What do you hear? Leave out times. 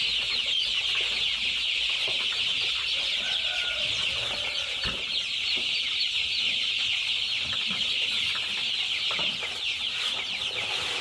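A large flock of young chicks peeping all at once, a dense, high-pitched chorus of short chirps.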